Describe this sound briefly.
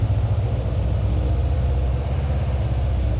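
Air-cooled VW Beetle flat-four engine with twin carburettors idling steadily through a 48 mm merge-collector header, 150 mm muffler and twin tailpipes, giving a deep exhaust rumble.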